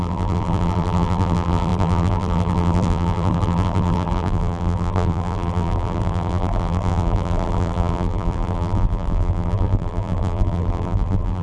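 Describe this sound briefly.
Vultee BT-13A's Pratt & Whitney R-985 nine-cylinder radial engine running steadily at low taxi power, with open-cockpit wind noise.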